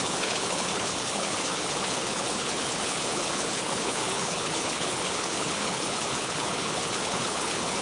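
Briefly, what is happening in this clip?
Heavy rain falling steadily: an even hiss made of many small drop impacts.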